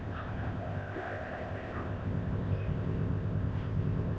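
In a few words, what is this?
vehicle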